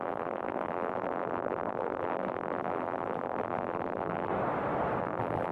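Steady rushing roar of airliner jet engines heard outdoors in strong gusty wind, the wind buffeting the microphone.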